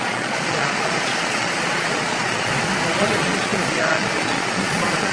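Busy city street ambience: a steady wash of traffic noise with indistinct voices of people in the crowd.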